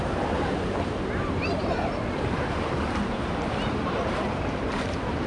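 Surf washing up the shore in a steady rush, mixed with the chatter and scattered calls of a large beach crowd.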